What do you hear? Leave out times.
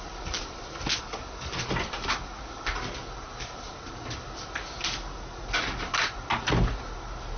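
Rustling of futon bedding and a comforter with scattered light knocks and bumps as a person and cats move about on it.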